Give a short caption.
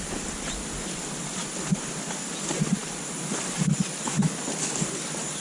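Domestic chickens clucking now and then, among scattered knocks and low thumps.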